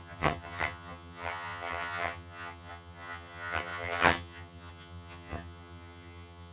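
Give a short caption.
Clear plastic packaging around a model locomotive being slid and handled, with rustling, crinkling and small plastic clicks.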